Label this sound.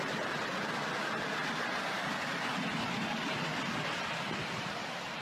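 wind and surf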